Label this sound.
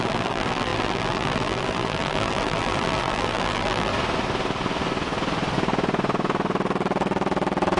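machine gun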